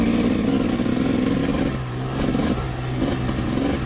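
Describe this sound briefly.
Vintage dirt bike's engine revving hard under race load.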